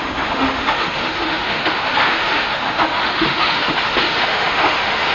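A plastic sled scraping and hissing as it slides over thin, crusty snow, with crunching footsteps in the snow; the sound is a steady crackling. A child's voice starts near the end.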